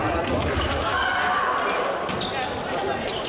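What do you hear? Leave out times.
Sabre fencing exchange: footwork thuds on the piste and sharp clicks of blade contact.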